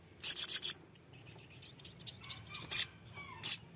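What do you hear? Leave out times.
Male sunbird (sogon) singing.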